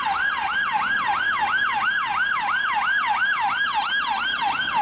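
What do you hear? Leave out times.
Emergency vehicle sirens passing in traffic.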